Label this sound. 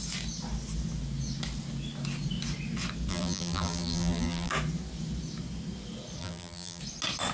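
TPMS sensor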